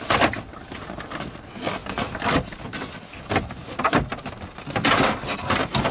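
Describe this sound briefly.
Plastic center console side trim panels of a Ford Expedition being slid and pulled off by hand: a series of irregular clicks, knocks and scrapes of plastic against plastic.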